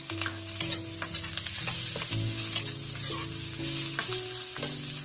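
Sliced Chinese leek and red chilies sizzling in a hot wok over medium heat while a metal wok ladle stirs and scrapes them, with repeated scrapes and knocks of the ladle against the pan.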